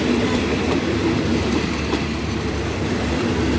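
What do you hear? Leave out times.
Passenger coaches of a Thai express train rolling past at speed, a steady rumble of steel wheels on the rails with a few faint clicks from the rail joints.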